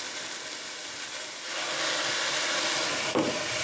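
Sliced pears frying in olive oil in a pan, a steady sizzling hiss that grows louder about one and a half seconds in as Grand Marnier is poured into the hot pan.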